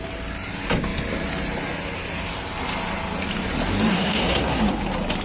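A Lada Zhiguli car door is shut with a single sharp thump about half a second in, followed by steady background noise.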